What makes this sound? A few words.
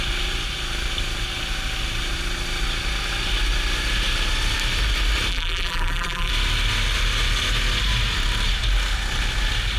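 go-kart engine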